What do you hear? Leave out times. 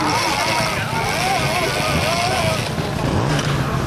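Spectators' voices on an electric trial motorcycle's ride through a rocky section. The bike's electric motor gives a quiet whine.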